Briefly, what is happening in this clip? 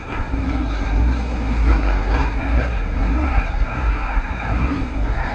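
KTM 300 two-stroke dirt bike engine revving up and down as it is ridden through a woods trail.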